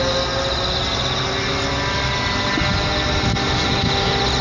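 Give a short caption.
RC model airplane engine, fed by an onboard fuel pump, running at speed in flight. Its whine slowly rises and falls in pitch as the plane moves around the sky.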